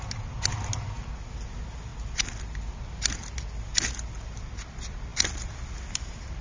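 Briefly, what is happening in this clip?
Striker scraping on a ferro rod (fire steel) in short, sharp strokes, about nine spread irregularly, without throwing a spark.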